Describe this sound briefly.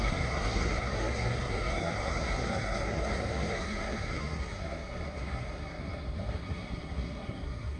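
Motorcycle riding on the open road: the engine runs steadily under a heavy rush of wind on the bike-mounted camera's microphone.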